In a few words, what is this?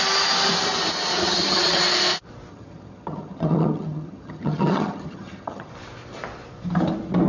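power tool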